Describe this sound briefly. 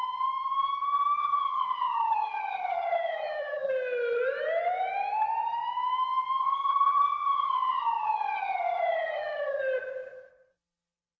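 Emergency siren wailing in slow cycles.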